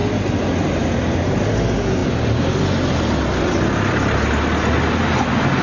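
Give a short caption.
Alstom Citadis 302 low-floor trams running on street track: a steady rumble of wheels and running gear.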